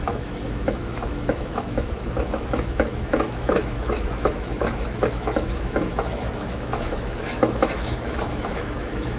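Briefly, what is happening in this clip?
Thick soy-and-honey sauce thickened with cornstarch slurry, bubbling in a pot with fried chicken pieces while it is stirred with a spatula: a faint, steady run of small irregular pops and ticks.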